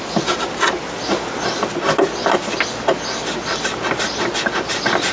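A screwdriver turning screws into the plastic mounting of a hot tub pump. It makes irregular small clicks and scrapes, a handful spread through.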